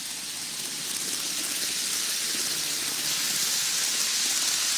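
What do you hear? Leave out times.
N-gauge model train (Micro Ace Keikyu 2100 series, twelve cars) running past on canted track: the hiss of its wheels on the rails.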